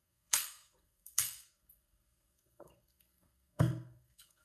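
Plastic water bottle crackling with two sharp pops about a second apart as it is drunk from, then a louder, heavier knock about three and a half seconds in.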